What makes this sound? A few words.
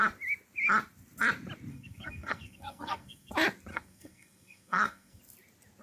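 duck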